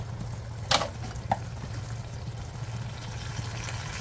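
Sauce simmering in a steel wok over a gas burner, under a steady low hum. A sharp click about a second in and a lighter one half a second later.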